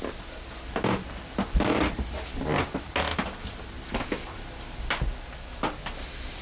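A series of irregular soft knocks and thumps inside a yacht's cabin, about one a second, the loudest and longest about one and a half seconds in.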